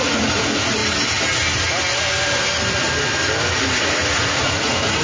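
Welding arc hissing steadily as a weld is laid on the metal plant rack, with faint voices in the background.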